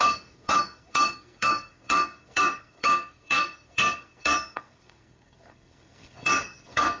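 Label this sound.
hammer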